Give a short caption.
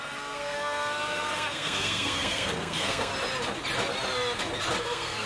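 Lamborghini Murcielago R-SV GT1's 6.5-litre V12 heard from inside the cockpit, revving up hard through the gears with quick upshifts.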